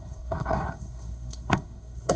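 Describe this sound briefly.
Perforated metal turners knocking and scraping against the inner pot of an electric pressure cooker as boiled radish and green onion are lifted out of the broth: a few sharp knocks with short scrapes between them.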